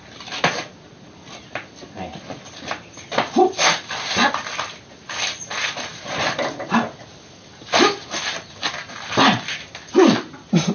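Scuffs, slaps and footfalls of two people grappling in a knife-disarm drill, with short vocal cries several times; the loudest cry comes near the end.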